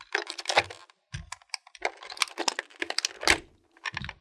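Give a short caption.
A clear plastic toy doctor kit carry case and its thin plastic blister tray being opened and handled: many sharp clicks, knocks and crackles of rigid plastic.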